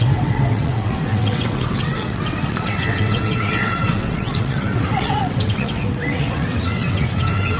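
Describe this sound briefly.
Many short chirps and brief gliding whistles from several small birds calling on and off, over a steady low background rumble.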